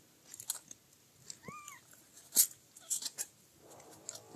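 Newborn kittens nursing on their mother, with scattered soft clicks and smacks and one short, high kitten mew that rises and falls about one and a half seconds in. Near the end a steady held tone with several overtones begins.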